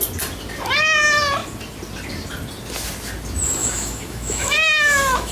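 Grey domestic cat meowing twice, a drawn-out meow about a second in and another about four and a half seconds in, the second sliding down in pitch at its end.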